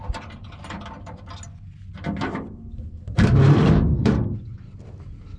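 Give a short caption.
Latch on the rear gate of a steel Big Tex dump trailer being worked open: a run of sharp metallic clicks and rattles.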